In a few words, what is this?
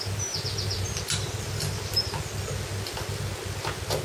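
phone parts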